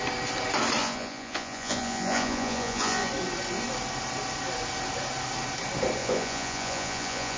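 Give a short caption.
Puffed rice cake machine running through its pressing and baking cycle with a steady hum and hiss and a few sharp mechanical knocks.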